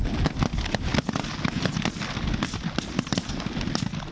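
A rapid string of sharp shotgun cracks, several a second and overlapping, from a group of hunters firing at a flock of Canada geese.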